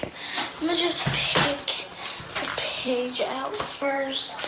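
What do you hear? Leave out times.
A high voice humming a tune without words, in held notes that step up and down. A few sharp clicks and taps run through it.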